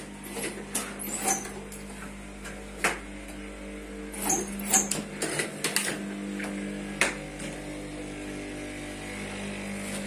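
Steady machine hum with scattered clicks and knocks, the strongest between about four and five seconds in.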